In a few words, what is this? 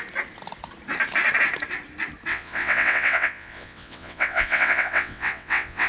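duck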